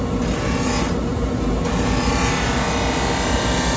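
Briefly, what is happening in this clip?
Steel deba knife blade being ground on a large bench grinder's wheel: a dense grinding hiss over the grinder's steady motor hum.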